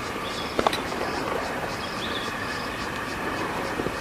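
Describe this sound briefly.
Outdoor ambience.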